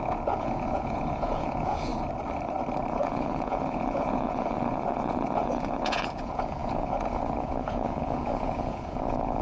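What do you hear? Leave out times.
Riding noise from a camera mounted on a road bike on a climb: a steady rush of wind over the microphone with tyre-on-tarmac rumble.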